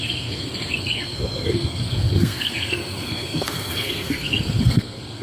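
Evening outdoor ambience: insects keep up a steady high hum while birds chirp now and then, over irregular low thumps and rumble. A single sharp click comes about three and a half seconds in.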